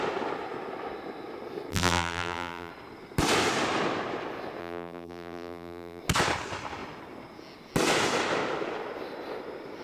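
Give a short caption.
Great Grizzly Tidal Wave 500-gram firework cake firing its 3-inch tubes one shot at a time. About seven shots.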